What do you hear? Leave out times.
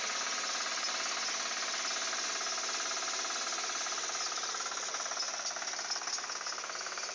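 Hand tractor's engine running loud and steady while its rotary tiller churns through weedy soil.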